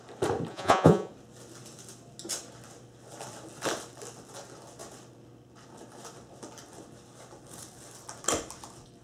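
A glass bowl of sherbet base being stirred in an ice bath, with ice and utensil clinking and knocking against the glass in a few irregular bursts, the loudest about half a second in.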